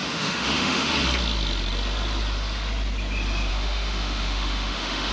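Heavy fuel tanker truck's diesel engine labouring up a steep grade under load, a deep rumble that swells about half a second in and eases off near the end, while the truck pours black smoke from the strain.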